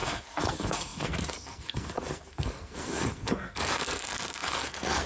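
Paper and fabric being handled and shifted about, rustling and crinkling with irregular small crackles.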